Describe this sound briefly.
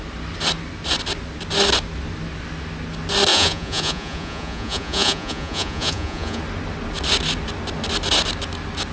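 Handheld ANC-Mini spirit-communication device scanning: irregular short clicks and bursts of static over a low steady hum.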